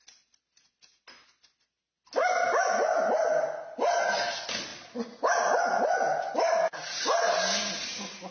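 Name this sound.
dog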